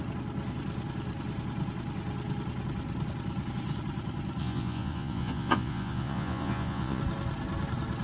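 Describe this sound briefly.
Small Mercury outboard motor idling steadily.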